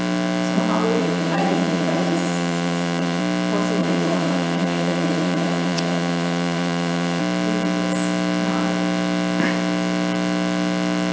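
Steady electrical mains hum, a low drone with many even overtones. Faint, indistinct sounds come and go underneath it.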